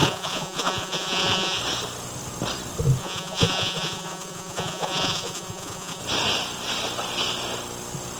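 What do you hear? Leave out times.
Rustling and soft thuds of a two-person karate demonstration (uniforms swishing, strikes and feet landing on the mat) in irregular short bursts over a steady mains hum.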